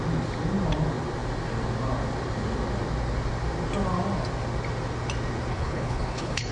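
Restaurant room tone: a steady fan-like hum and hiss, with faint background chatter and a few light clinks of tableware.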